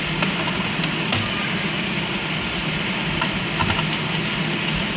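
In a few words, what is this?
fingernail tapping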